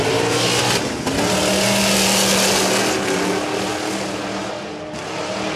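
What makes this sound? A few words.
car engine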